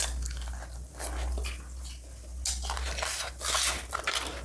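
Close-up eating sounds: chewing and crunching of rice and chicken curry eaten by hand, with irregular sharp crackles, over a steady low hum.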